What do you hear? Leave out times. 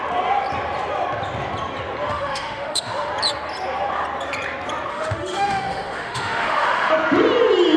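Live basketball game sound in a large gym: a basketball bouncing on the hardwood court under the continuous chatter of the crowd, with loud shouts rising out of it several times.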